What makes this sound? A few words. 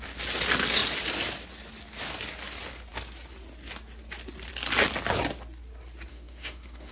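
plastic packaging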